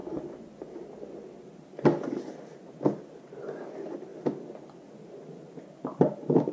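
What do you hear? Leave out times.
Plastic side cover of a Husaberg TE300 dirt bike being handled and pressed into its clips.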